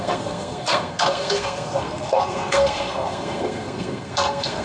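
A long metal stirring rod scraping and clanking against the wall of a large aluminium degh as beef is stirred in hot ghee and masala during the bhunai frying stage of nihari. Five sharp, ringing clanks come at uneven intervals over a steady hiss from the pot.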